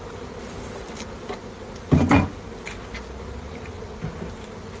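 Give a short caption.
Honeybees buzzing steadily in a continuous hum at an opened hive.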